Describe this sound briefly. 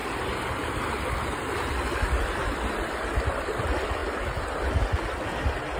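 Shallow river flowing, a steady rushing of water.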